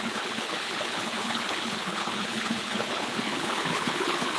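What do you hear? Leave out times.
Small waterfall pouring into a shallow rocky stream pool.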